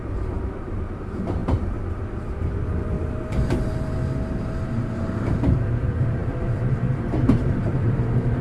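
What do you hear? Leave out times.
A JR West 105 series electric train running, heard from inside the passenger car: steady wheel and floor rumble with occasional clicks from rail joints. The whine of its high-pitched MT55A traction motors slowly rises in pitch as the train picks up speed.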